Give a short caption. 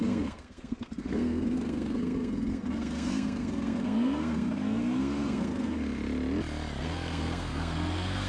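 Enduro dirt bike engine revving up and down on a steep rocky climb, its pitch rising and falling with each burst of throttle and dropping briefly where the throttle is shut, with scattered knocks.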